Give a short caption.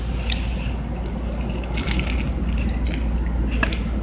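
Someone biting into and chewing a tostada de tinga: a few short, scattered crunches of the fried tortilla.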